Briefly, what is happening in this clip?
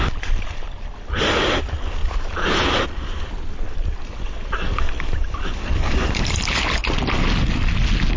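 Ocean water sloshing and splashing against a waterproof action camera at the surface of the surf, with a constant low rumble from water moving over the housing.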